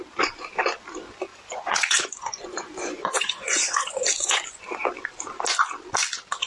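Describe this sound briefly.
A person eating close to a clip-on microphone: repeated bites and chewing, with sharp, irregular crunching clicks throughout.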